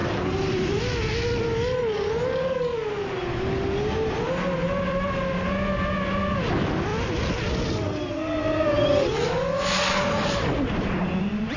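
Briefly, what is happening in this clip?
Catalyst Machineworks Cannonball X-class racing quadcopter in flight: its electric motors and propellers whine, the pitch swinging up and down with each change of throttle, over a steady rushing noise.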